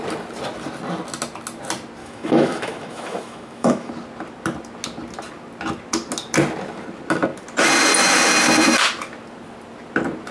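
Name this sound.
electric screwdriver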